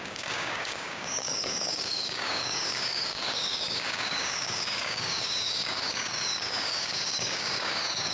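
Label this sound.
firework cake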